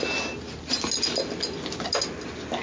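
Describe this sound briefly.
German shepherd chewing raw bacon strips, with runs of sharp, wet smacking clicks from its jaws.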